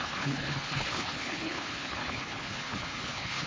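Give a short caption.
Yamaha motorcycle engine running under way on a wet road.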